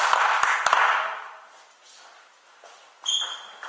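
Spectators applauding, dying away about one and a half seconds in. About three seconds in comes a single sharp, ringing click of a table tennis ball being struck.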